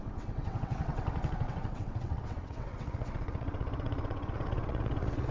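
Royal Enfield Hunter 350's single-cylinder engine running under way, a steady stream of rapid exhaust pulses; the engine note settles slightly higher about two-thirds of the way through.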